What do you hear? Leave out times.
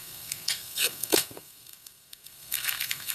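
A roll of adhesive tape handled close to the microphone: a run of fine crackles and light taps.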